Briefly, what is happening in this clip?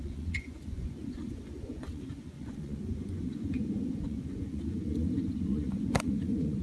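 A horse cantering on a longe line over sand arena footing: soft, muffled hoofbeats under a steady low outdoor rumble, with a few faint bird chirps.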